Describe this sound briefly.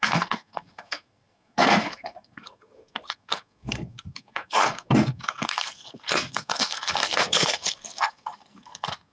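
Hands tearing open and crinkling the wrapping of a box and packs of 2012 Triple Threads football cards.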